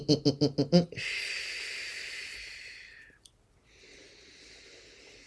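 A man laughing in a quick burst of about eight short pulses, followed by a long breathy exhale that fades away over the next two seconds, then a fainter breath.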